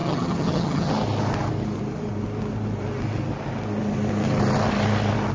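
Stihl RM 545 VR petrol lawn mower running steadily as it cuts grass; its engine fades as the mower moves away, then grows louder again over the last couple of seconds as it comes back.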